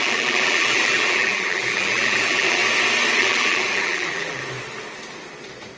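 Blender with a stainless steel jar running, crushing ice into a pisco sour mix as it turns semi-frozen. About three seconds in it is switched off and the motor winds down over the next two to three seconds.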